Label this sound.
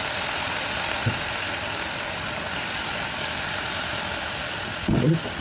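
frying food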